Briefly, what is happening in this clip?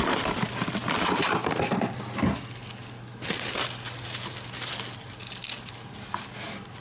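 Plastic cling film crinkling and rustling as it is handled and pressed around small chocolate discs.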